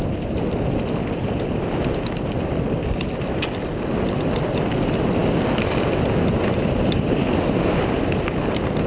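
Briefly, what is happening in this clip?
Downhill mountain bike running fast over a dry dirt trail: tyres on loose dirt and roots, with the bike rattling and clicking over bumps and wind rumbling on a helmet-mounted camera's microphone.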